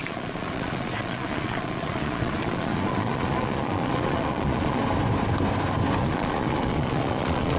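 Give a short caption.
Motor vehicle engines running, a steady rumble with a faint hum that grows slowly louder.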